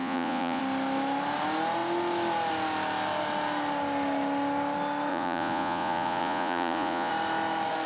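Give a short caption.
A 1967 Ford Fairlane's 427 big-block V8 held at high revs through a burnout, its rear tyres spinning and smoking on the pavement.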